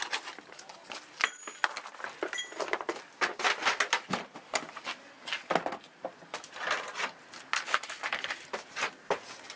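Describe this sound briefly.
Handling noise as Makita rotary hammers are lifted out of their plastic carrying cases and set down: irregular clicks, knocks and clatter of hard plastic, with cords being moved.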